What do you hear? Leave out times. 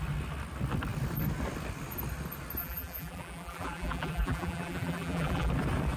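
Mountain bike riding over a rough dirt trail: irregular rattles and knocks over a steady rolling rumble.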